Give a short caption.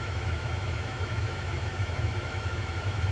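Diesel engines of a distant Caterpillar D7R bulldozer and an excavator at work, heard as a steady low rumble with no breaks.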